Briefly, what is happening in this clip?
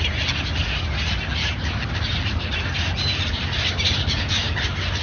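A flock of gulls squawking and calling as they fly over and around the water.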